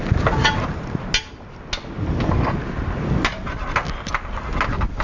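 Irregular metal clicks and knocks as a compression tester's threaded adapter hose is screwed into a spark plug hole and handled in the engine bay.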